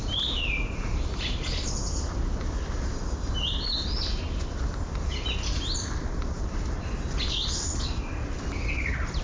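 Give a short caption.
Several songbirds singing and calling, short high chirps and trills one after another, over a steady low rumble.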